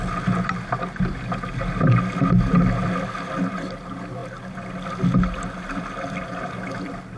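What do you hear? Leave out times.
Small sailboat heeled and moving through choppy water: waves slapping and splashing against the hull over the rush of water and wind on the camera microphone, with frequent irregular knocks.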